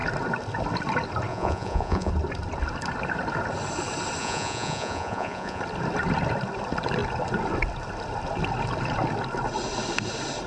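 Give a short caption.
Underwater scuba diving sound: a diver breathing through a regulator.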